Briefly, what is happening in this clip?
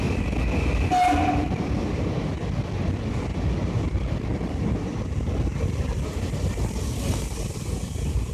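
Deccan Queen express coaches running at speed, heard from an open coach doorway: a steady rumble of wheels on the rails with clickety-clack and rushing air.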